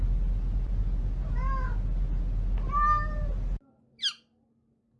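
A domestic cat meowing twice over a steady low hum: a short meow, then a longer, louder one. The sound then cuts off suddenly, followed by one brief high-pitched squeak.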